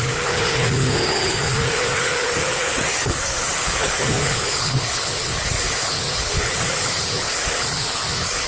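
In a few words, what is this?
electric sander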